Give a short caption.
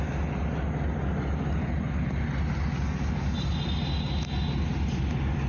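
Steady low engine drone from the stationary train idling at the platform.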